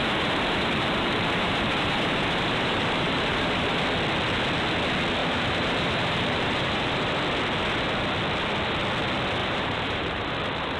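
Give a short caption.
Radio-controlled model airplane in flight heard through its onboard camera's microphone.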